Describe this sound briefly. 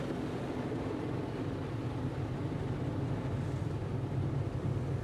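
Rotating brushes of an IMO tunnel car wash scrubbing over the car while water sprays on the body, heard from inside the cabin: a loud, steady noise.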